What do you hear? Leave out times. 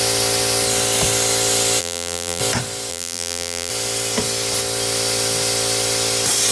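Pneumatic hand tool on a compressed-air hose, giving a loud steady air hiss with a constant hum of tones.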